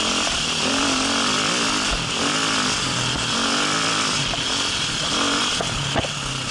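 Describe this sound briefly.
Enduro motorcycle engine revving up and down as it is ridden over a dirt trail, with steady wind noise on the microphone.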